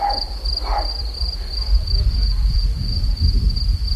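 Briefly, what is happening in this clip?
Crickets trill steadily on one high pulsing note while a dog barks now and then in the distance.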